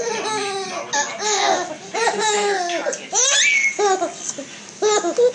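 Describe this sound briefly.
Babies giggling and babbling in short bursts of laughter.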